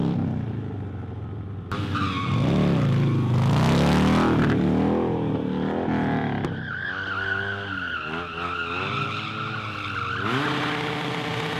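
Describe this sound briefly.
Motorcycle engine revving hard up and down again and again while the rear tyre spins and slides on asphalt in stunt burnouts and drifts, with tyre squeal through much of it.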